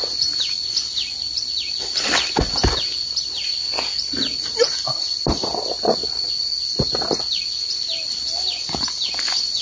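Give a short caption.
Scattered sharp knocks.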